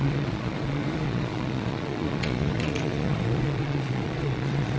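A steady low motor hum, with two faint clicks a little past the middle.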